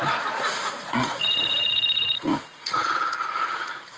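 Mobile phone ringing: a high, trilling ring about a second long, starting about one and a half seconds in.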